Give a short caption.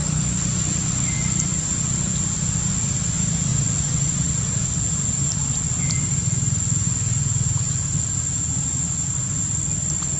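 Outdoor ambience: a steady high-pitched insect drone over a low, steady rumble.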